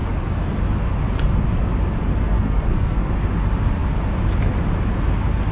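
Steady outdoor background noise: a low rumble with a hiss above it, with one faint tick about a second in.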